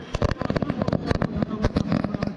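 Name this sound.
fireworks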